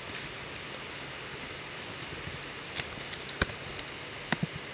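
Computer keyboard keys and mouse buttons clicking now and then over a faint steady hiss, with a quick run of keystrokes about three seconds in.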